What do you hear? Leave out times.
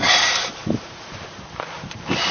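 Scattered sharp metal clicks and clinks of a breaker bar and extension being fitted to an oil filter wrench and pulled on a stuck oil filter, with a few short hissing rustles between them.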